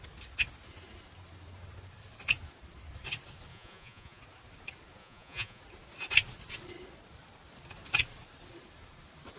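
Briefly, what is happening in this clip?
Whittling knife taking small slicing cuts in butternut wood.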